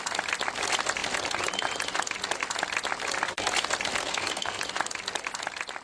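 Crowd applauding: dense, steady clapping that cuts off suddenly near the end.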